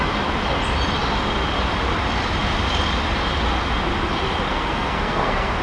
Covered outdoor space, Dnipro, Ukraine - Covered outdoor space [Dnipro]